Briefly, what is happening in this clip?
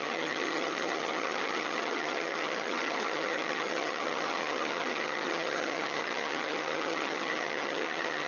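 Miniature ridable park railway train running along its track: a steady rolling rumble of small wheels on the rails with a faint even whine.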